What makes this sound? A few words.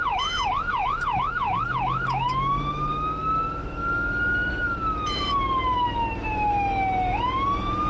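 siren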